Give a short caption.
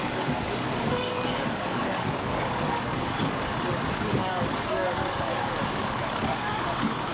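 Fire trucks' diesel engines running steadily as the trucks pass close by, with people talking over them.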